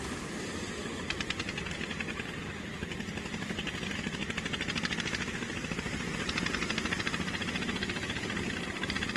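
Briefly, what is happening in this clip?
Steady drone of a small fishing boat's engine running offshore, with surf washing in on the beach.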